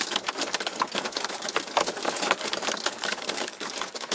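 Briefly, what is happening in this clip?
Hail and heavy rain pelting the car's roof and windshield, a dense, continuous clatter of small impacts heard from inside the car. The hail is nickel to quarter sized.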